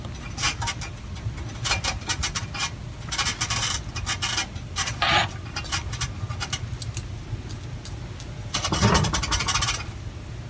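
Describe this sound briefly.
Metal spoon stirring and scraping against a steel pan of cooked rice and melting jaggery, in short, irregular scrapes.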